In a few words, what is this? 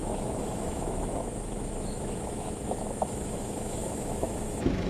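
rooster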